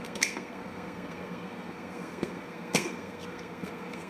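Needle-nose pliers tightening a small nut on a drone frame: two sharp clicks about two and a half seconds apart and a few faint ticks, over a steady hum.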